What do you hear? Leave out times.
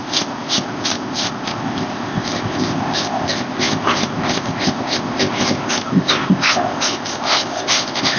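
A whole grouper being scaled by hand.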